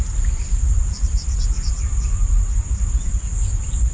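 Steady high-pitched chorus of insects in the grass, over a low rumble, with a few faint short chirps.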